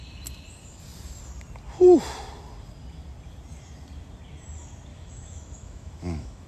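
A man's loud exhaled "whew" about two seconds in, falling in pitch, over steady faint outdoor background noise with birds chirping faintly.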